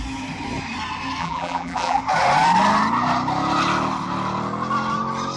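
BMW E30 drifting: its tyres squeal loudly from about one and a half seconds in, over the engine running at high revs, its note climbing and then holding steady as the car slides through the corner.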